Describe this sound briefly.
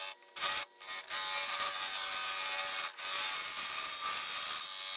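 Tool scraping against wood on a woodturning lathe.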